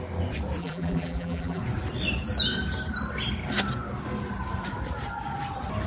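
A small songbird chirping, a quick run of short high notes about two and a half seconds in, over faint garden background noise, with a single faint click about three and a half seconds in.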